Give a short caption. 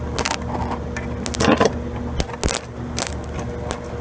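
Homemade microwave-oven-transformer metal melter pushing several hundred amps through thin tweezer metal clamped in its jaws: irregular sharp crackles and snaps of sparking as the metal melts. A steady low hum runs underneath.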